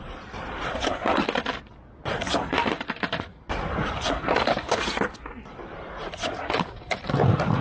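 Skateboard tricks on concrete: repeated sharp clacks of the deck's tail popping and the board slapping down on landings, several in quick succession, with the wheels rolling on the rough ground in between.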